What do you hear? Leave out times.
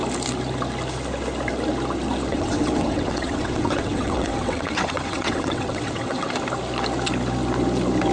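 Shallow rocky woodland stream trickling steadily.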